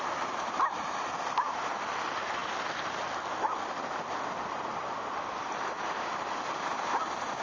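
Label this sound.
dog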